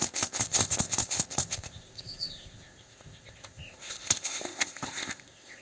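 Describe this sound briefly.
A small metal pick and fingertips scratching through dry, crumbly soil, in two long runs of rapid scraping strokes.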